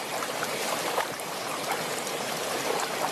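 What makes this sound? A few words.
chick, puppy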